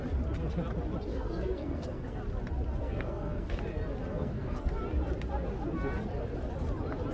marché de nuit lors de la commémoration de lentrée dans le patrimoine de lUNESCO